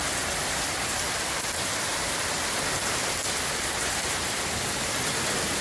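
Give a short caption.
Heavy rain falling steadily, a downpour hitting parked cars and pavement.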